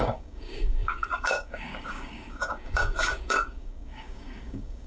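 A scattering of sharp clicks and knocks of kitchen utensils and containers being handled, loudest about a second and a half and three seconds in.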